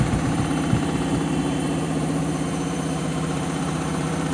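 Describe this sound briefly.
Candy GrandO Vita front-loading washing machine on its final spin at up to 1200 rpm, a steady motor and drum hum.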